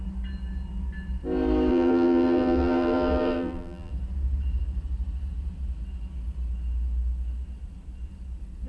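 Norfolk Southern diesel freight train rolling over a grade crossing with a steady low rumble. The locomotive air horn sounds one long, steady chord from about one and a half to nearly three and a half seconds in.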